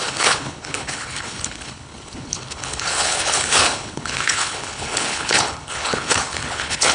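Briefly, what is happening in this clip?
Hands squeezing, folding and stretching glossy slime packed with beads and clay, making a steady run of irregular sticky crackles, pops and squelches.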